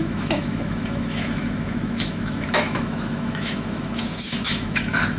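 Short, crisp wet sucking and slurping sounds of people biting and sucking on raw lemon wedges, scattered irregularly, with a small cluster of them about four seconds in, over a low steady room hum.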